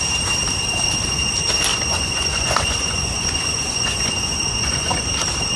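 Cicadas calling in a steady, unbroken high-pitched whine. Footsteps on a leaf-covered forest trail add scattered taps, with one sharp tap about halfway through.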